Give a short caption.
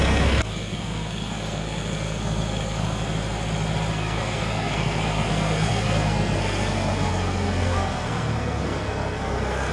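Compact farm tractor's engine running steadily.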